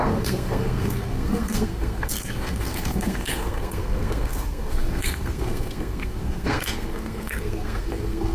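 Close-up eating sounds: a fried puri torn by hand over a steel plate and chewed, heard as irregular sharp clicks and crackles.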